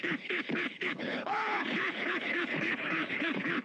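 An old man's wild, cackling laugh: a fast, even run of short hooting 'ha's, about four a second, on an old film soundtrack.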